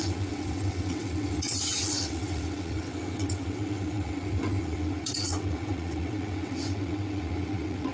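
A steel spatula scraping and clinking against a metal kadai a few times as fried potato pieces are lifted out of hot oil, over a steady low hum and a light sizzle of the oil.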